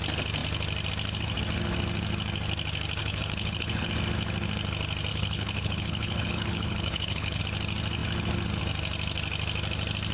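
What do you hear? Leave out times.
Truck engine idling steadily, with a steady high whine running over the low engine sound.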